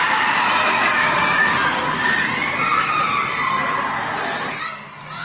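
Riders screaming as a train of an Arrow Dynamics suspended swinging coaster swings past, over the rumble of the train running on the track. It fades away about four and a half seconds in.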